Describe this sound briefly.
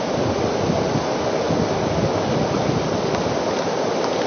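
Hot tub jets churning the water: a steady rushing and bubbling.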